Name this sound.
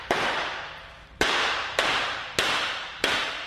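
rubber mallet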